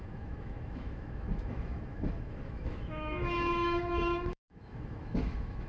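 Moving train running with a steady rumble and the clatter of wheels over the rails, heard from the open doorway of the coach. About three seconds in, a train horn sounds for about a second and a half, then the audio drops out for an instant.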